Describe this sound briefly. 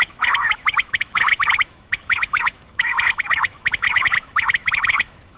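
Common quail calling: quick runs of sharp, chattering high notes, repeated over and over with short pauses between the runs. This is a recorded quail call played to lure male quail.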